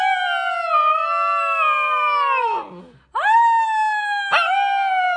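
Husky puppy howling: two long high howls, each sliding slowly down in pitch and dropping away at its end, with a short break about two and a half seconds in.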